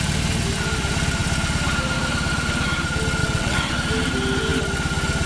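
BMW R18's big air-and-oil-cooled boxer twin idling steadily, with an even low pulse and a steady high-pitched whine over it.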